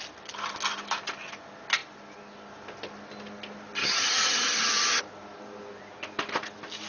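Cordless drill running once for about a second against a screw in an aluminium trailer brow. Light clicks and taps from handling the metal trim come before and after it.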